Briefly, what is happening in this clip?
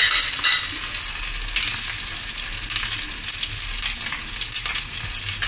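Threadfin fish fillet sizzling as it pan-fries in hot oil in a wok, a steady hiss.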